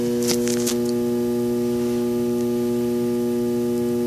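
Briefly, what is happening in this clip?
Steady electrical hum made of several steady pitches that holds without change, with a few scattered sharp clicks.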